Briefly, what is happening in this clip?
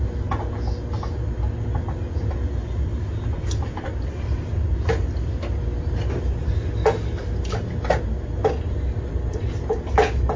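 Wooden spoon stirring thick béchamel sauce in an aluminium pot, scraping the bottom and clicking and knocking against the sides.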